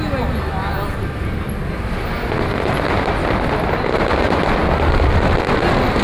Lishan St., Neihu Dist. - the sound of fireworks
Distance came the sound of fireworks, Traffic Sound
Please turn up the volume a little. Binaural recordings, Sony PCM D100+ Soundman OKM II
Taipei City, Taiwan, 12 April 2014, 21:01